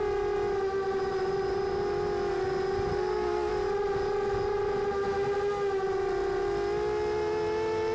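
Mini 250 quadcopter's brushless motors and propellers whining steadily, picked up by the onboard Mobius camera. The pitch sags slightly through the middle and climbs back near the end as the throttle changes.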